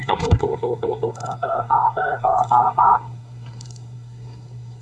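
Phone keypad dialing a number: a quick run of short beeps, then about eight touch-tone (DTMF) dialing tones, each a two-note beep, at about four a second. There is a knock from handling the phone about half a second in.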